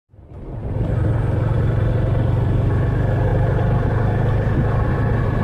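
Motorcycle engine running steadily while the bike is ridden along a road, heard from the rider's position. The sound fades in from silence in the first half-second and then holds an even, low hum.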